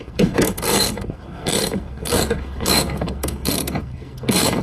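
Socket ratchet tightening a bolt, its pawl clicking in short runs with each back-swing of the handle, about eight runs a half second to a second apart.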